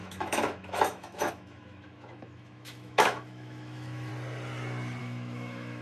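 Sharp clicks of steel pliers being handled against a car tyre's tread while a puncturing nail is worked out. Three clicks come close together in the first second and a half and a louder one about three seconds in. A steady low machine hum runs underneath and swells in the second half.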